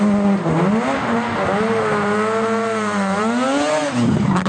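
Rally car engine revving, its pitch rising and falling several times and holding steady between. The sound breaks off for an instant near the end.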